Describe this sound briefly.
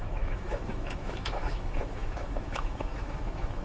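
A person chewing and biting a soft dumpling, with irregular wet mouth clicks and smacks.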